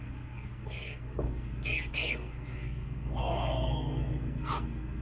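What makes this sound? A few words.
whisper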